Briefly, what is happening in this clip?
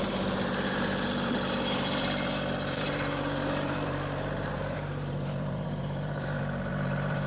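Compact tractor's diesel engine running under changing throttle as it carries a log past and on toward a running sawmill engine, its note shifting several times.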